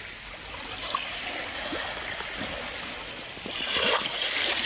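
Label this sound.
sea waves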